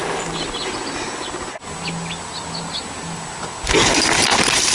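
A few faint bird chirps over quiet outdoor ambience. About four seconds in, a sudden loud clatter of rapid thuds and rattling breaks out: a horse starting to buck, its hooves pounding the dirt and the saddle and tack jolting.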